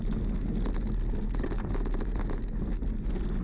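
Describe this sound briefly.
Mountain bike being ridden over rough ground, heard through a bike-mounted action camera: loud, steady wind rumble on the microphone, with constant rattling and crackling from the tyres and frame.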